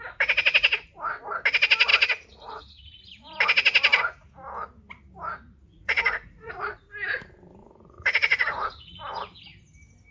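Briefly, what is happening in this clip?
Frogs calling in a pond.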